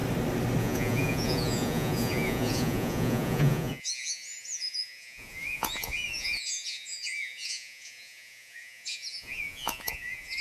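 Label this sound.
birds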